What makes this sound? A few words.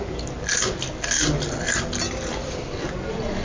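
papad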